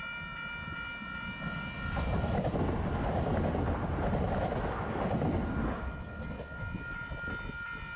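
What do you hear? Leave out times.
Level crossing warning bells ringing steadily.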